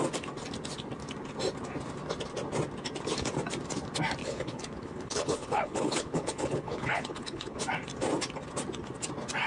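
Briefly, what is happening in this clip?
Close-up eating sounds: noodles slurped and food chewed, with chopsticks clicking against bowls, in many short irregular sounds.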